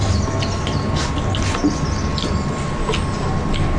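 A person chewing fried milkfish with scattered wet mouth clicks and smacks, over a steady electrical hum.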